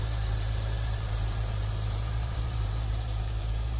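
Stock 5.7-litre V8 of a 2002 Chevrolet Corvette C5 idling steadily with the hood open: a low, even hum, nice and quiet.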